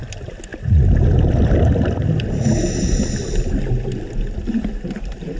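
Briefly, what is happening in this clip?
Underwater water noise picked up through a camera housing.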